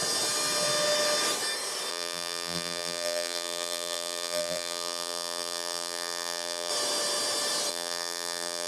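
Vacuum cleaner running steadily with a high motor whine as its nozzle is passed over static grass, lifting loose fibres and clumps that haven't stuck. The motor begins to wind down at the very end.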